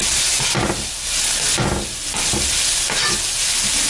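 Diced onions and garlic sweating in butter in a nonstick frying pan, giving a steady sizzle. A slotted spatula stirs them, scraping and tapping the pan several times.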